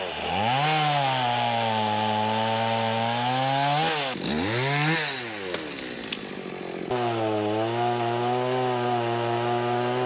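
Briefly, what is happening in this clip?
Chainsaw cutting up a fallen tree, the engine revving up and falling back again and again as it works through the wood, with a few brief drops toward idle between cuts and longer held high-revving cuts later on.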